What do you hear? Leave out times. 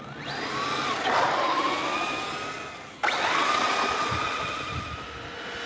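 Traxxas Slash 4x4 VXL RC truck's brushless electric motor whining as it speeds up and slows down, the whine rising and falling in pitch over a hiss of tyre and ground noise.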